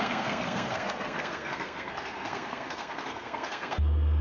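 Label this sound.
diesel locomotive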